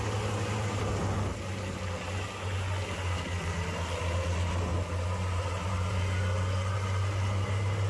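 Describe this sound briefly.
Heavy diesel earth-moving machinery running: a loud, steady, deep engine drone.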